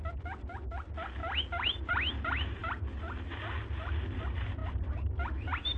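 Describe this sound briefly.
Rapid high chirping squeaks, many short rising chirps in uneven clusters over a steady low hum. This is a looped background track.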